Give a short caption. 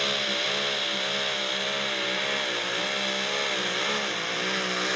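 Super modified two-wheel-drive pulling truck's engine at full throttle on a pull, its pitch wavering up and down.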